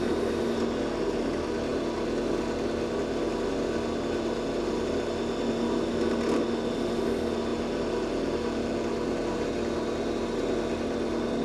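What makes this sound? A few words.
drill press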